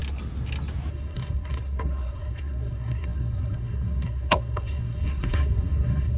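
A hand ratchet and socket backing out a rear brake caliper bracket bolt that has just been broken loose, giving scattered metallic clicks and clinks, with a sharper clank about halfway through. A steady low rumble runs underneath.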